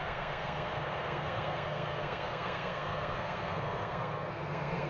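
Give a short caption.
Twin jet engines of an American Airlines Airbus A320-family airliner running at taxi power as it taxis close by: a steady, loud rumble with a faint high whine.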